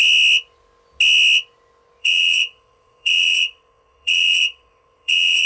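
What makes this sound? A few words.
phone alarm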